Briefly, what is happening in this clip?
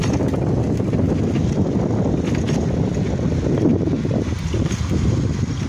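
Wind buffeting the microphone of a camera carried on a moving bicycle: a loud, steady low rumble, with a few faint clicks.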